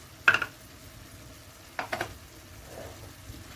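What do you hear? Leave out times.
Chicken, onions and raisins sizzling faintly as they cook in a clay tagine. Five sharp clicks or knocks break through.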